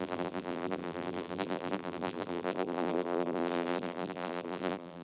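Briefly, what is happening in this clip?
Personal watercraft running at speed over shallow water, its engine mixed with water spray and heavy wind buffeting on the microphone.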